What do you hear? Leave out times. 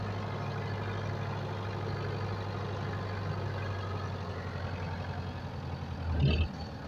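Belarus tractor's diesel engine running steadily while its hydraulics tip the loaded trailer bed.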